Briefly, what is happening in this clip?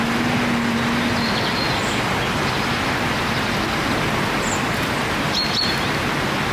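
European grey wolf howling.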